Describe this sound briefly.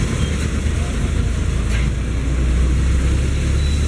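Road traffic.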